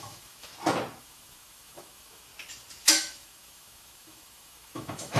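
Metal transmission parts and tools being handled on a workbench: a few scattered knocks and clatters, the sharpest and loudest a little past the middle, and a short cluster near the end.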